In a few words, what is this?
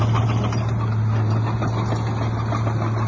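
diesel engine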